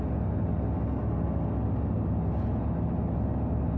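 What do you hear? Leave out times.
Irisbus Citelis 18 articulated bus's IVECO Cursor 8 diesel engine running steadily under way, a continuous drone with a steady whine.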